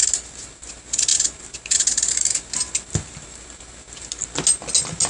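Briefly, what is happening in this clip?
Peeler scraping strips of zest off a lemon: a series of short rasping strokes.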